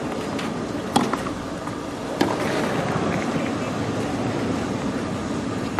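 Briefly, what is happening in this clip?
Tennis rally on clay.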